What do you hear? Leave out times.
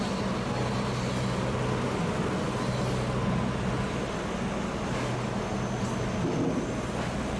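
Steady machine noise: a low engine-like hum under a broad, even hiss, with no distinct events.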